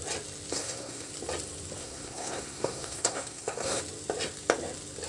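Ginger paste sizzling in ghee in a nonstick kadhai as a slotted spatula stirs and turns it, with a steady frying hiss and irregular scrapes and taps of the spatula against the pan.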